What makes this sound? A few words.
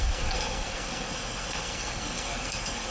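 clicks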